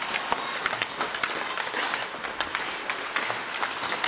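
Ice hockey skates scraping and carving on the ice, with many short sharp clacks of sticks on the puck and ice.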